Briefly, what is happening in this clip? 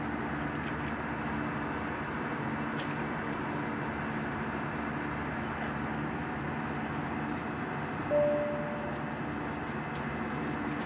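Steady airliner cabin noise in cruise: a constant rush of air with a low engine hum.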